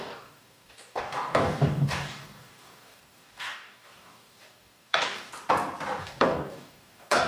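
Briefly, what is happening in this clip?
Knocks and clatter of metal parts and hand tools as a car body is stripped down.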